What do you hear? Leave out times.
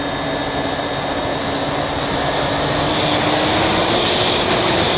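Twin motors and propellers of a radio-controlled FPV model plane running in flight, a steady whine over a hiss of rushing air as heard from the onboard camera.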